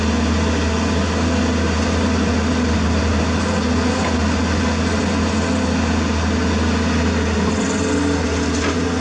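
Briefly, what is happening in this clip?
CAT 320D hydraulic excavator's diesel engine running steadily under load as it digs and loads a dump truck.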